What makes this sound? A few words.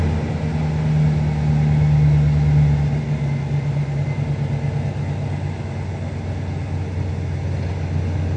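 machine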